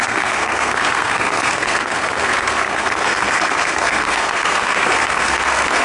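Audience applauding, many hands clapping in a steady, even patter.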